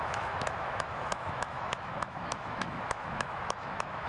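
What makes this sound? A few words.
clapping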